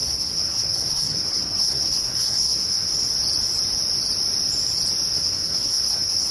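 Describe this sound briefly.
Crickets trilling in a dense, steady night chorus of continuous high-pitched chirping.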